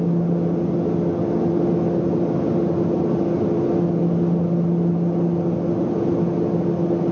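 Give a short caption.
Turboprop airliner in cruise heard from inside the cabin.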